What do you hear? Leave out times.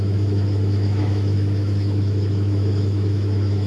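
Siemens Siwamat IQ front-loading washing machine giving a steady low hum with fainter higher tones above it, unchanging throughout, while the drum stands still.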